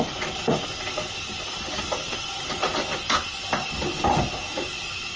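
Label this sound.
bottle caps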